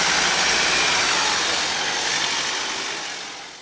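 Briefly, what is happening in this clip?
An ambulance van driving past without a siren.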